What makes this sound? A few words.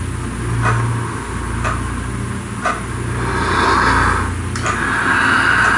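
clock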